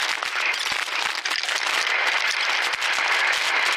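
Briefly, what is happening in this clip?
Mountain bike riding over a rough trail, a dense crackling and rattling made of many small clicks from the tyres and bike.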